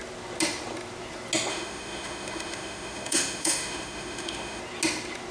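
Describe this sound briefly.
Five sharp clicks, irregularly spaced, two of them in quick succession, over a faint steady hum.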